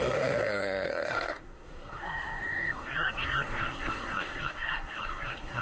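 A loud rushing burst lasting about a second and a half, then a quick run of short honking bird calls, goose-like.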